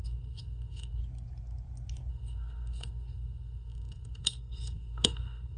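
Small clicks and ticks of beads and a wooden-handled knotting tool being handled while a knot is worked on beading cord, with two sharper clicks near the end, over a low steady hum.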